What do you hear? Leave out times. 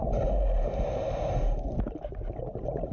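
Scuba regulator breathing heard underwater.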